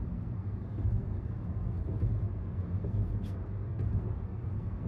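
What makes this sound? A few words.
car interior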